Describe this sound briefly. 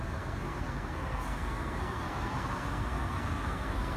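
City street traffic: a bus pulling away and cars driving past, a steady rumble of engines and tyres.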